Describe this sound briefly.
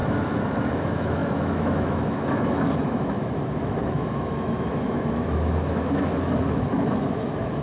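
Kalmar container forklifts' diesel engines running with a steady low rumble, with a few clanks from the handlers.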